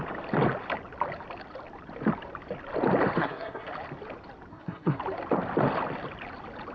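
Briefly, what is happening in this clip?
Rowboat being rowed at a steady pace.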